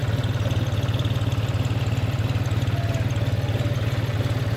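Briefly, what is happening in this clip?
John Deere tractor's diesel engine running steadily at low revs while the tractor creeps along a dirt track, with an even, fine-pulsed chug.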